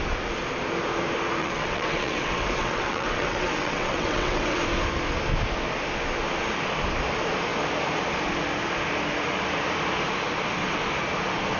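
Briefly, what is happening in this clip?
Airbus A350-1000's Rolls-Royce Trent XWB turbofans running at taxi power: a steady jet rush with a faint steady hum.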